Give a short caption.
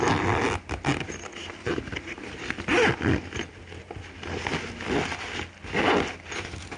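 Unboxing handling noise: plastic packaging and bubble wrap crinkling and rustling in bursts.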